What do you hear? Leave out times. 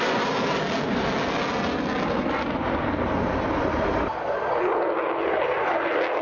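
Loud jet noise from an F-16 fighter flying an aerobatic display, rising and falling in a sweeping whoosh as the jet turns and changes distance.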